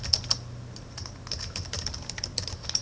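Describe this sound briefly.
Typing on a computer keyboard: an irregular run of quick key clicks, with a faint steady low hum underneath.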